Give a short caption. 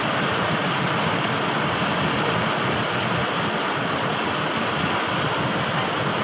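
Steady rushing noise of fast-flowing shallow water.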